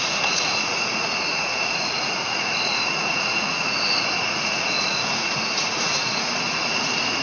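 Steady rushing background noise with a continuous high-pitched whine, and short higher chirps repeating about once a second.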